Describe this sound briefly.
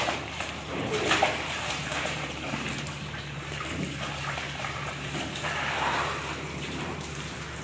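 Water running from a garden hose, splashing onto a tiled floor and into a paddling pool, steady throughout.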